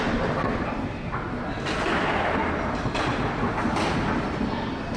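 Foosball table in play: a handful of irregular sharp clacks from the ball against the plastic figures and the rods knocking and sliding, over faint room noise.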